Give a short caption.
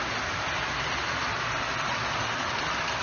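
O gauge model trains running on the layout: wheels and rolling stock rattling on metal track, making a steady noise.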